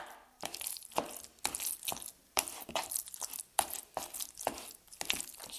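A metal spoon stirring a wet cottage-cheese mixture in a plastic bowl, beating it to a smooth mass: short clicks and scrapes against the bowl about twice a second, with soft squelching in between.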